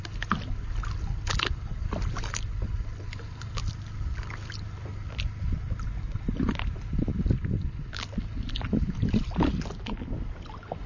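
Small waves lapping and slapping irregularly against a boat's hull, over a steady low rumble.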